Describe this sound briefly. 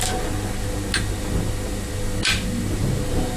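A Samsung DVD-P181 DVD player's disc loader mechanism clicking as the player powers up and initialises: about fifteen sharp clicks at irregular intervals over a faint steady hum.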